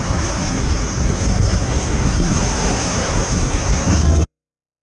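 Ocean surf washing and splashing against a rocky shoreline, with wind buffeting the microphone. The sound cuts off suddenly to silence near the end.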